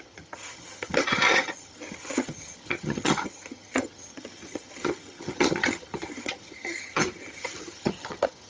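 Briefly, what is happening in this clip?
Irregular clicks and knocks of hard plastic toys being handled by a toddler, including a plastic shape-sorter toy, with a few louder clusters of clatter.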